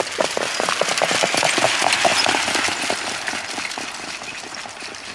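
Hoofbeats of two harness horses pulling sulkies at speed on a sandy dirt track: a rapid patter of many hoof strikes that grows louder as they pass, loudest about two seconds in, then fades as they move away.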